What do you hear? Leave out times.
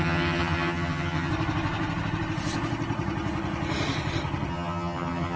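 Small wooden river boat's motor running steadily as the boat comes in.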